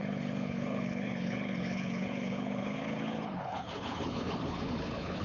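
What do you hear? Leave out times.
GMC Sierra's Duramax turbodiesel V8 at full throttle, hauling a weight-transfer pulling sled.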